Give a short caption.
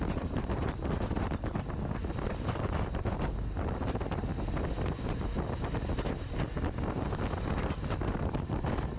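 Steady wind buffeting on the camera's microphone of a moving motorcycle at about 50 km/h, with the Yezdi Adventure's engine and road noise underneath.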